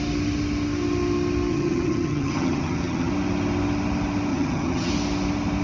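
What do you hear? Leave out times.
Automatic car wash machinery running, heard from inside the car: a steady low rumble with water spray and brushes washing over the car, and a few brief hissing surges of spray.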